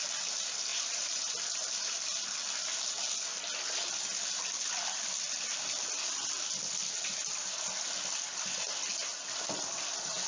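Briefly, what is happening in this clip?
Bathtub faucet running steadily, water gushing and splashing into the tub.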